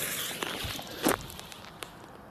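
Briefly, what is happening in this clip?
Panda D-Böller firecracker: a short hiss as the lit fuse burns.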